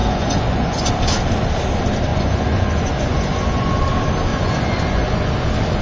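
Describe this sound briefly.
Steady engine and road noise of a long-distance coach at speed, heard from inside the cabin.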